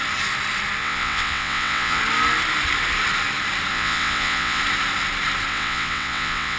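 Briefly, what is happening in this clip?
Polaris snowmobile's two-stroke engine running at speed over a steady rush of wind.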